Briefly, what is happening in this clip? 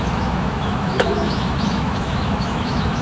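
Small birds chirping repeatedly in short, high notes over a steady outdoor background noise.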